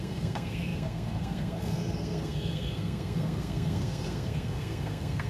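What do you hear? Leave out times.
Steady low engine rumble of street traffic.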